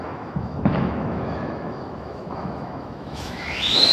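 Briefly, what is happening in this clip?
Diwali firecrackers going off around the building.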